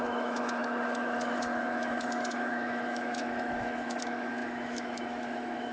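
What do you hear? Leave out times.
Sound decoder (Zimo MX699 with Henning sound) of a garden-railway model of a BR 112 diesel locomotive, playing a steady diesel-engine drone through its speaker. The freight wagons' wheels click on the track, and the sound slowly fades as the train moves away.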